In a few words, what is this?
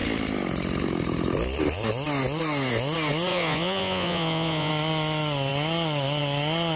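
chainsaw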